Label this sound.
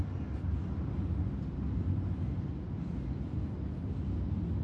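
engine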